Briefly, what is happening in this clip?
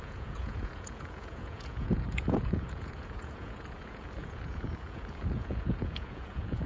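Wind buffeting a phone's microphone while riding along on an electric rideable.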